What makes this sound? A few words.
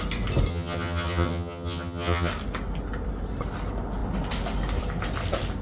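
chocolate chips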